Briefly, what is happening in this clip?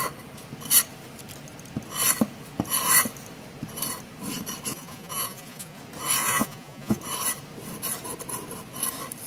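Scratcher tool scraping the coating off a lottery scratch-off ticket in many short, irregularly spaced strokes.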